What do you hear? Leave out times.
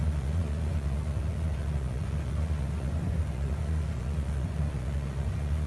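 Express passenger boat's engines running steadily at speed, a loud, even low drone over the rushing hiss of the churned wake and spray.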